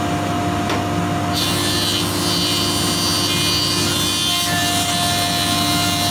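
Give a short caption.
Woodworking machines running one after another. First comes a steady machine hum.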